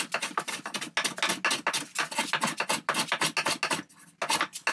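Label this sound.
hand plane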